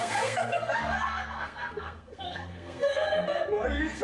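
People laughing and chuckling, with bursts of laughter on and off.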